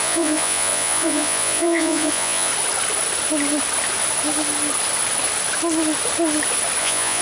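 An animal calling with short, low hooting notes, about a dozen of them at irregular intervals, some single, some in quick pairs and a couple held longer, over a steady high whine.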